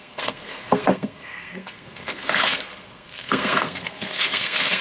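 Metal camping cook pots knocking together twice, sharply, about a second in, then crinkling plastic wrapping rustling in bursts as a bagged pan is handled.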